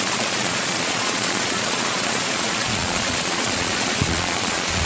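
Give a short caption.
Steady rush of water flowing along a small irrigation ditch.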